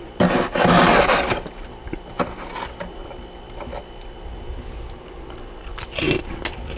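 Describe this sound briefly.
Crisp, irregular crunches and clicks of packed freezer frost: first a chunk of frost crunched close to the microphone, later a metal spoon scraping and scooping frost off the freezer walls.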